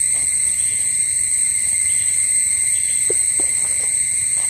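Steady, unbroken high-pitched chirring of insects, two even tones, one shrill and one lower, carrying on without pause.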